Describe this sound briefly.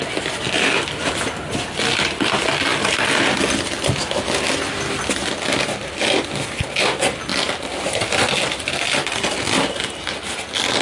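Nylon fabric and foam-padded dividers of a camera backpack rustling, crinkling and scraping as they are handled and pulled, in irregular strokes, some louder than others.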